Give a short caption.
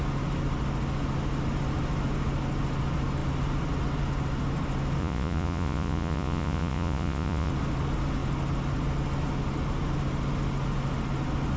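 Helicopter running: a loud, steady drone of turbine and rotor noise with a constant low hum underneath.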